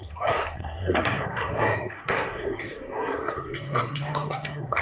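Spaghetti being slurped and chewed, with many short wet mouth clicks and smacks.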